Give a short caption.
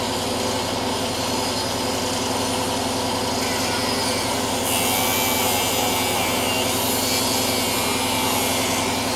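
Angle grinder cutting the bolts off corrugated asbestos cement roof sheets, heard from a distance in two stretches of harsh hissing.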